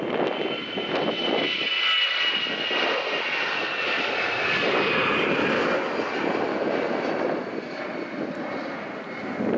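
Airliner passing by the airfield, its engines giving a steady whine that drifts slightly down in pitch, loudest about five seconds in and then easing.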